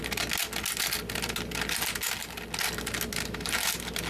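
Plastic layers of a 3x3x5 cuboid twisty puzzle being turned quickly by hand: a rapid, irregular run of clicks and clacks as an algorithm inserts a middle-layer piece.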